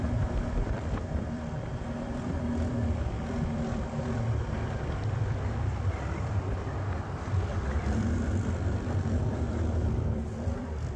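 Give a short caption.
ATV engine running steadily under way, its pitch rising and falling a little with the throttle.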